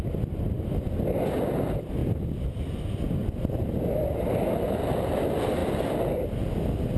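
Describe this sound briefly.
Airflow rushing loudly over the microphone of a camera on a paraglider in flight, a steady rush that swells in stronger gusts several times.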